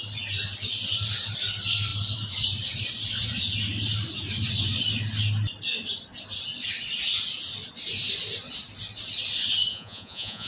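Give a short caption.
Continuous high-pitched chirping of small birds.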